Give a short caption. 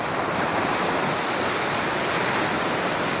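Small waves breaking and washing up on a gravel beach where a river runs out into the sea: a steady rush of surf and current.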